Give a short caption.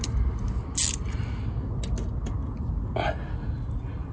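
Scattered small metallic clicks and taps of a hand tool on the rear ABS sensor's little bolt as it is refitted beside the brake disc, over a low steady background rumble.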